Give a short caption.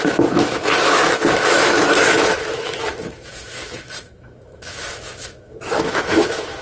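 Honeycomb kraft paper wrapping crinkling and rustling as paper-wrapped perfume bottles are lifted out of a cardboard box and set down one by one.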